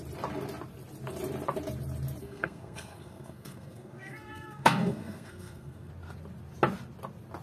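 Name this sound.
cat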